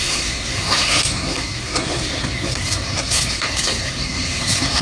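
Scattered light clicks and rattles of hard plastic and metal parts being handled around a brush-cutter engine's carburettor and air-filter housing, with a louder knock near the end. The engine is not running.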